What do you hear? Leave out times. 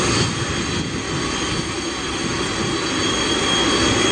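Jet engines of a Boeing 747-400 freighter running at taxi power as it passes close by: a steady rush of engine noise with a high-pitched whine.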